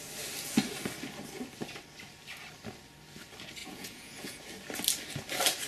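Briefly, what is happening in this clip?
Handling noises from a shrink-wrapped cardboard model kit box being tipped over, turned in the hands and moved away.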